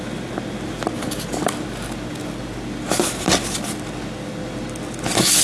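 A sticker sheet being handled: a few soft clicks and crinkles as it is held and turned, then a short rustle near the end as it is moved and laid down.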